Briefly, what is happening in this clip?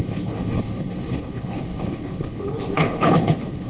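Knocks and bangs from a toddler handling a wooden toy kitchen: its cabinet door and a plastic bowl at the toy sink.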